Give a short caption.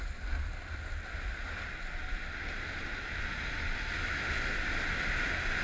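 Wind buffeting the camera's microphone together with the steady hiss of snow under a rider sliding down a groomed ski slope.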